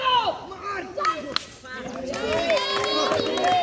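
Several young men's voices shouting and calling out during a kho kho game, growing into overlapping long calls in the second half, with two sharp smacks about a second in.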